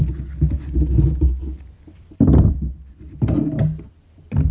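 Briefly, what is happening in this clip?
Hands in work gloves and needle-nose pliers working an old starter rope out through the hole in a cut-off saw's recoil starter cover: irregular rubbing and scraping with scattered knocks and clicks of tool on metal and plastic.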